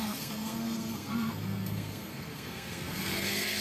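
Car cabin sound while driving: steady engine and road rumble, with a hiss that swells near the end as another vehicle passes close by.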